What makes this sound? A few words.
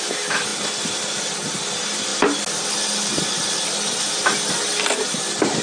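wood lathe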